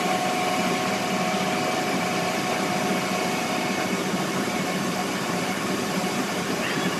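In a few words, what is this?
machine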